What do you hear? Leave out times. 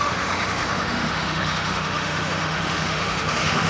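A motor vehicle engine running steadily.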